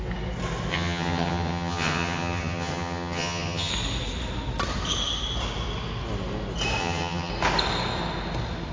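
Badminton rally: the shuttlecock is struck by rackets again and again, sharp cracks roughly once a second, with short high squeaks of shoes on the court floor.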